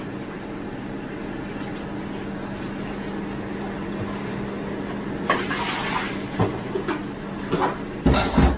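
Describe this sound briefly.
Steady hum of shop-kitchen equipment with a low even tone, joined by a few clattering knocks.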